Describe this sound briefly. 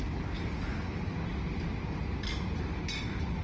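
Train of ICF high-capacity parcel vans rolling past: a steady low rumble of wheels on rail.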